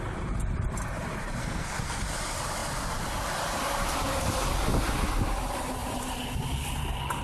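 Nissan Skyline HCR32 engine running, heard right at the tailpipe of its Capton straight-through muffler: a steady low exhaust rumble with a loud rush of exhaust gas over it.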